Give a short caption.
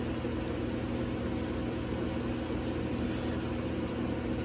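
Steady low hum with an even hiss: room background noise of a running appliance or fan, with no distinct handling sounds.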